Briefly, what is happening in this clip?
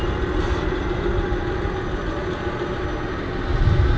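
A Yutong battery-electric single-deck bus moving along the street, its electric drive giving a steady whine of several high tones over tyre and road noise.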